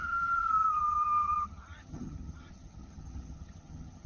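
A long, steady whistle that slides slowly down in pitch and cuts off suddenly about one and a half seconds in.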